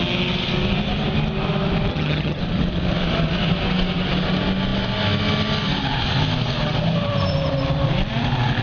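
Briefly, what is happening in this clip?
Several 1600cc banger racing cars' engines revving hard together, their pitch rising and falling as the cars accelerate and slow.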